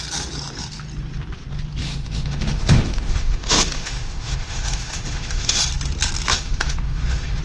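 Scattered sharp clicks and knocks of airsoft gear being handled, as the rifle is set down on the hard plastic top of an old appliance, over a low rumble.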